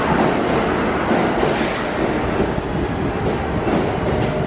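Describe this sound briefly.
R46 New York City subway train pulling into the station and slowing: steady rumble of steel wheels on rail.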